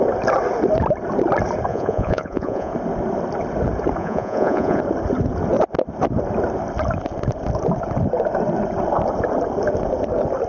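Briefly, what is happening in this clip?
Muffled underwater noise picked up by a camera in a waterproof housing: steady water rush and bubbling, with scattered small clicks and knocks.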